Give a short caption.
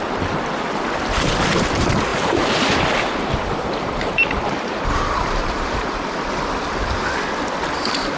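Fast, snowmelt-swollen stream rushing steadily.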